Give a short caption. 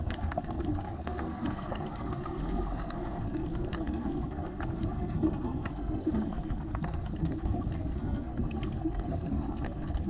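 Underwater sound of a reef dive picked up by a GoPro in its waterproof housing: a steady low rumble full of dense crackling clicks.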